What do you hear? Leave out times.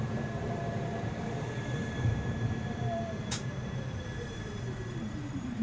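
Siemens Avenio tram's electric drive whining up in pitch as it pulls away, running at speed with the wheels rumbling on the rails.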